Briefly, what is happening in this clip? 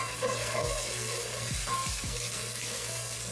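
Food sizzling as it fries in a pan on the stove, a steady hiss, with a steady low hum underneath.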